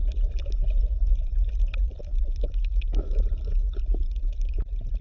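Underwater ambience of a coral reef: a steady low rumble of water with many scattered crackling clicks. The sound drops out for an instant about four and a half seconds in.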